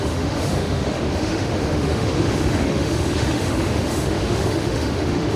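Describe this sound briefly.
Freight train cars rolling past on the rails.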